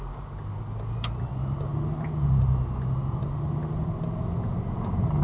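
A car engine heard from inside the cabin as the car moves off from a standstill, its note growing louder and rising a little as it accelerates. Two sharp clicks, one about half a second in and one near the end.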